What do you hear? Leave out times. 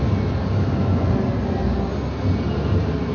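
Steady, low engine rumble under a broad hiss, typical of airport ground equipment running around a parked airliner.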